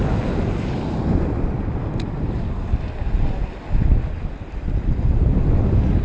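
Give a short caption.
Strong wind buffeting the camera's microphone over sea waves washing against the rocks of a breakwater.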